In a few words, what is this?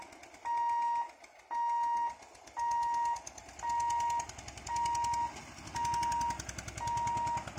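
level crossing alarm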